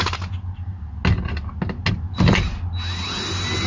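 DeWalt 20V cordless drill/driver backing screws out of a plastic van door handle: a few sharp clicks and knocks, the loudest about two and a half seconds in, then the motor runs with a rising whine for about the last second.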